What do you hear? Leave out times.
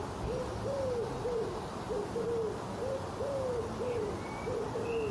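Garden ambience over a steady low rumble.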